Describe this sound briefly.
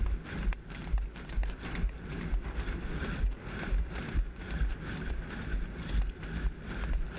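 A pony's hooves beating a regular rhythm on a dirt track, heard from the saddle, with a steady low rumble on the microphone.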